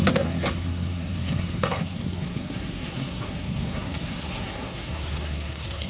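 Fish frying in a hot pan of oil, a steady sizzle with scattered crackles and pops.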